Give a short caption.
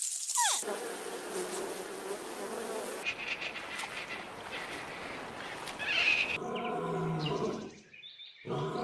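A string of short animal sound clips spliced together, starting with a low rumble and changing abruptly several times.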